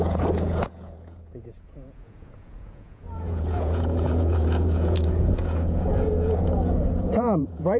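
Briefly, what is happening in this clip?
Steady low hum, like a motor running, with a constant pitch.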